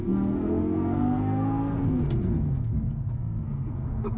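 Audi R8's V10 engine accelerating through the gears, heard from inside the cabin. The note climbs, drops at a gear change right at the start, climbs again for about two seconds, then falls away as the throttle is lifted and settles to a steady lower note.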